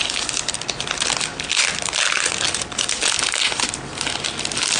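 Foil wrapper of a Pokémon trading card booster pack crinkling in uneven bursts as it is torn open by hand and pulled apart to get at the cards.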